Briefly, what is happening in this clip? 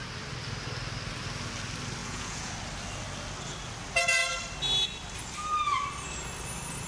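Street traffic on wet roads, a steady hiss of tyres and engines, with vehicle horns honking.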